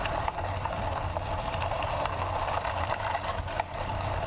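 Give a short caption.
Mountain bike rolling over a dirt trail.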